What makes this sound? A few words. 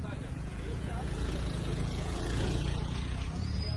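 vehicle horn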